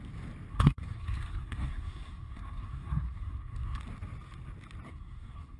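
Wind buffeting the microphone over choppy water splashing around a pedal kayak's hull. About a second in there is one very loud, short thump that cuts off abruptly, with a few smaller splashes later.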